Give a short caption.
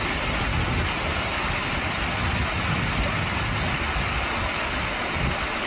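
Steady rush of water pouring over a small weir in a stream.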